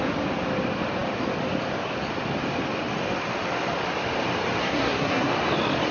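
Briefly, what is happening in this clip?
Steady road traffic of cars and motorcycles passing beside the railway line.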